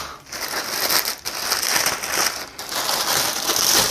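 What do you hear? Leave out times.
Clear plastic wrapping crinkling and rustling on and off as a model-airplane wing is slid out of it and handled.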